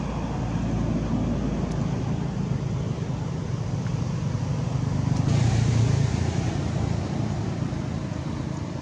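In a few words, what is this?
traffic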